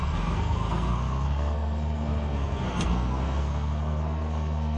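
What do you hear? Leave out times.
Six-cylinder piston engine of a Piper PA-32 Cherokee Six catching on start-up and settling into a steady run, heard from inside the cockpit.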